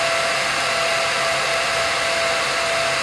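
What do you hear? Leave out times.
Small server's cooling fans running steadily: an even whooshing hiss with a faint constant whine.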